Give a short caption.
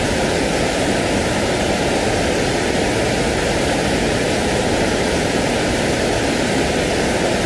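Continuous, even rushing hiss of a sleep noise track used to soothe a crying baby.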